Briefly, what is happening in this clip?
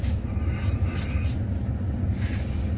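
Steady low rumble of an idling vehicle heard inside the truck cab, with faint chewing and food-handling sounds.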